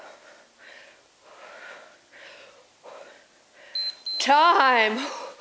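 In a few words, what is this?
breathing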